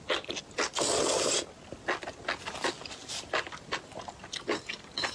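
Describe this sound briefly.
Close-up mukbang eating sounds.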